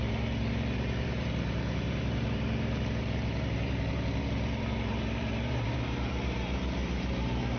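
Two tractors' diesel engines, a Swaraj 855 XM and an old Eicher, running hard under heavy pulling load, a steady low drone. The engine note shifts about five and a half seconds in.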